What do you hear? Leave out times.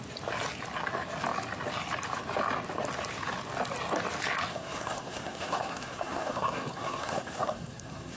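Spatula stirring glutinous rice flour into a wet mixture in a plastic bowl: irregular soft scrapes, taps and squelches as the batter is worked.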